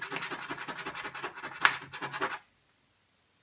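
A coin scratching the coating off a paper scratch lottery ticket in quick, rapid back-and-forth strokes, one stroke sharper than the rest, stopping about two and a half seconds in.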